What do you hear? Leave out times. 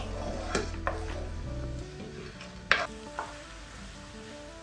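Diced onions sizzling in a frying pan while a wooden spoon stirs them.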